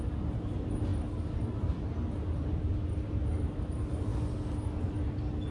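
Shop background noise: a steady low rumble with a constant hum.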